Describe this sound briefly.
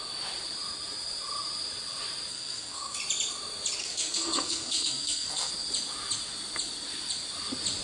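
Natural outdoor ambience: a steady high insect drone.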